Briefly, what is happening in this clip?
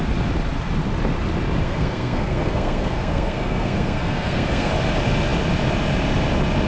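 Yamaha Tricity 300 scooter's single-cylinder engine running under way, with a low rumble.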